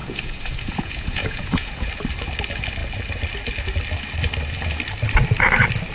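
Water gurgling and trickling, with many small scattered clicks over a low rumble, and two louder gurgling splashes in the last two seconds.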